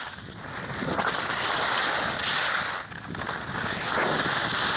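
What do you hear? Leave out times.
Skis scraping over packed snow on a downhill run, with wind rushing across the microphone.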